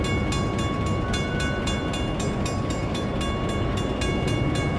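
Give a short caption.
Freight train of container wagons rolling steadily past, with the level crossing's warning bell ringing continuously in evenly repeated strikes over the train noise.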